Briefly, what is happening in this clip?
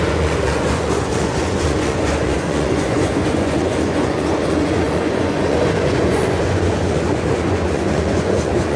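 Covered hopper cars of a grain train rolling past.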